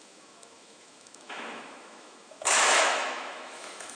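A building's entrance door latch opening with a loud, sharp clack about two-thirds of the way in, echoing away over about a second, after a softer brief shuffle just before it.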